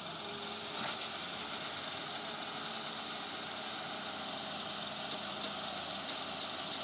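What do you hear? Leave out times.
Halla 130W wheeled excavator's diesel engine running steadily under working load as it digs and dumps soil.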